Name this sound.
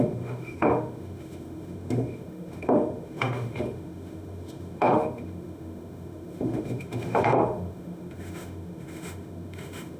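mitre saw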